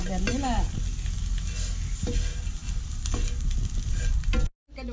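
A metal ladle stirring and scraping whole crickets around a hot pan as they roast, with a light sizzle and scattered sharp scrapes and taps of metal on the pan. It breaks off suddenly near the end.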